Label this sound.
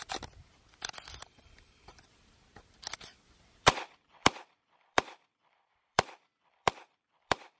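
handgun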